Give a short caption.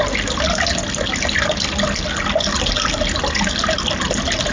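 Aquarium water trickling and bubbling steadily.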